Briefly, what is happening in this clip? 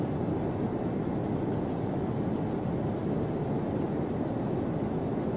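Steady, even low rushing noise with no tune, beat or pattern: a masking noise bed of the kind laid over a subliminal track.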